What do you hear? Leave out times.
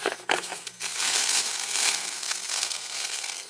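Hand trowel stirring loamy soil and dry, unburnt rice husks in a plastic tub: uneven scraping and crackly rustling of the husks, broken by many short sharp clicks.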